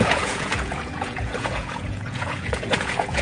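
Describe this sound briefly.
A golden retriever pawing and splashing in water in a plastic storage bin: repeated irregular splashes and sloshing.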